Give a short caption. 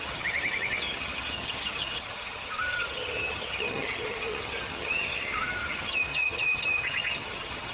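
Rainforest birds calling over a steady hiss.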